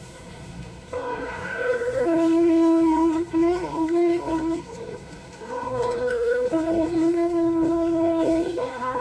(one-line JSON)
{"title": "Les Halles, Paris, France - la litanie d'un escalator", "date": "2013-07-24 13:01:00", "description": "il crie et tout le monde s'en fout", "latitude": "48.86", "longitude": "2.35", "altitude": "47", "timezone": "Europe/Paris"}